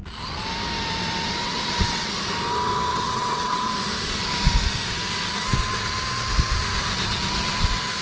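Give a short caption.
Cordless drill spinning a 1500-grit wet sanding disc against a plastic headlight lens: a steady motor whine over the hiss of the sanding.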